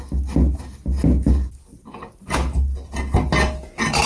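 Rusty steel shaft and its gear being worked loose by hand in an antique cast-iron grinder housing: irregular metal knocks, clinks and scraping, the loudest clatter near the end.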